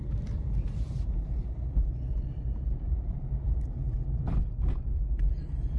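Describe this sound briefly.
Car engine and road noise heard from inside the cabin while driving: a steady low rumble, with a few light clicks and knocks.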